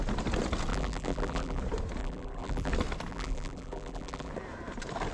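Mountain bike running fast down a dirt forest trail: tyres rolling over roots and ground, with the bike rattling and clattering over bumps, and a heavy wind rumble on the microphone.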